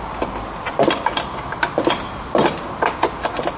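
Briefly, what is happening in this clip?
Hands flexing and handling a car's plastic rear bumper cover and liner: irregular clicks, taps and rattles.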